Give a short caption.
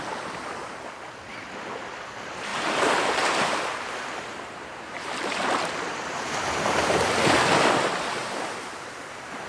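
Small waves breaking and washing up on a sandy beach.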